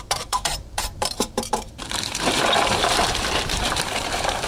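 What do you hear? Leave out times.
Hard lumps of charcoal and the grill's wire grates clinking and knocking.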